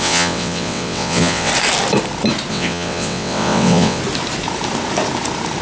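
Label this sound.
clicks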